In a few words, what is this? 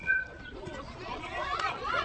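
baseball bat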